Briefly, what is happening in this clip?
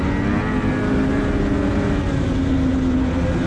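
Ski-Doo MXZ Blizzard Gen 5 snowmobile's two-stroke engine running at trail speed.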